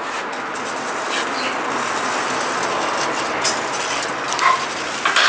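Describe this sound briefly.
Two-month-old American Bully puppies moving about.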